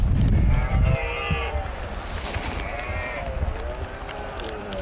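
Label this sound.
bleating animal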